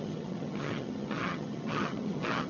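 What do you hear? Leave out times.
A brush stroking paint across a stretched canvas.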